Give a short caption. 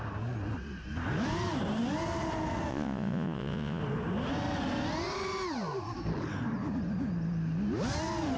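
FPV freestyle quadcopter's motors and propellers whining.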